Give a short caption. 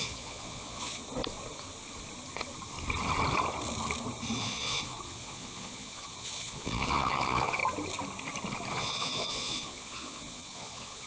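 Scuba diver breathing through a regulator underwater.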